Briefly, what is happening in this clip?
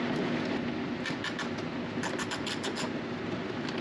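Sharp metallic clicks and ticks from a hand tool working the wheel-liner fasteners: a few single clicks.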